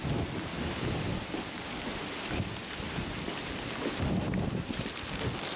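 Strong, gusty wind blowing across the microphone in uneven low gusts, one stronger gust about four seconds in.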